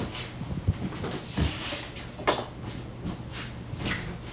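Kitchen handling noises: a few scattered knocks and clinks as a metal sheet pan and utensils are moved about on the counter, with one sharp clank a little past halfway.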